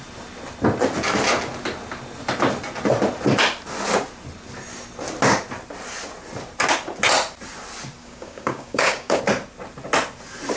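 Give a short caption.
A hard plastic suitcase being pressed shut and its latches fastened: a series of knocks and clicks of plastic against plastic, with rustling in between.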